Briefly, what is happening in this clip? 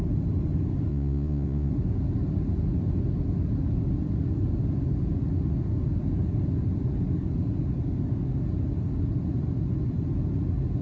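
Steady low rumble of cabin noise inside a Boeing 757-300 airliner in flight: the engines and the airflow past the fuselage.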